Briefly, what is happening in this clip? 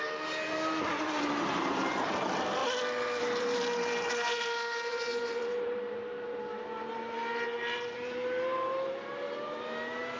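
Naturally aspirated V8 single-seater race car engines running at high revs on the circuit.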